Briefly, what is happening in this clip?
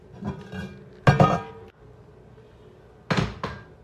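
Heavy lid of a hot enamelled cast-iron Dutch oven lifted off with a pot holder.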